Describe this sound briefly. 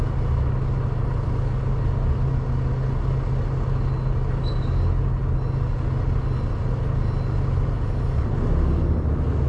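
Semi-truck diesel engine idling, a steady low rumble that holds unchanged throughout.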